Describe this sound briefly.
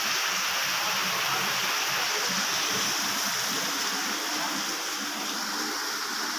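Torrential rain pouring down in a steady, even hiss.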